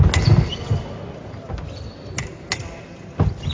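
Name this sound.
footsteps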